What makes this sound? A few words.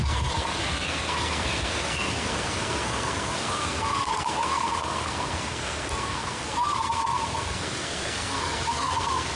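bird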